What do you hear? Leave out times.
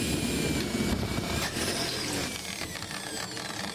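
Corded electric drill running at full speed, drilling a hole through galvanized steel metal stud for a blind rivet.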